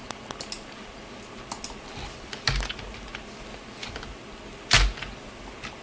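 Scattered faint clicks from a computer keyboard and mouse, with two sharper knocks about two and a half and four and a half seconds in.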